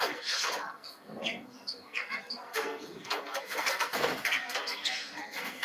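Red-rumped parrots in an aviary, giving short chirps with scattered wing flutters and clicks.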